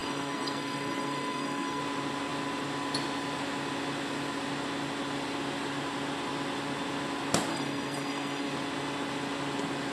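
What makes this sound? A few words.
crane chain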